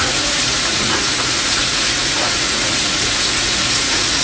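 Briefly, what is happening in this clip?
Bacon strips sizzling steadily in a frying pan, still pale and early in the frying, with a few sharp crackles of spitting fat.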